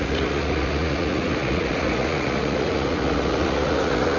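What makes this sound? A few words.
motorcycle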